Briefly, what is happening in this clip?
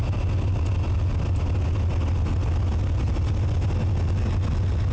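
Freight train cars rolling past close by, a loud steady rumble.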